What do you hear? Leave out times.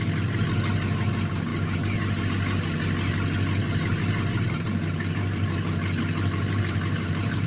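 Ski boat's engine idling steadily, an even low hum.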